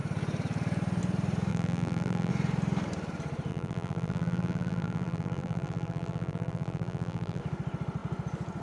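A small engine running steadily with a rapid, even pulse, dipping briefly about a third of the way in and fading near the end.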